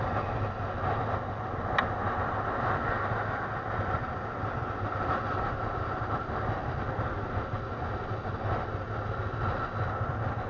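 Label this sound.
motorcycle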